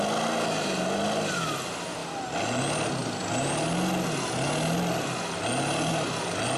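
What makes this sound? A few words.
pickup truck engine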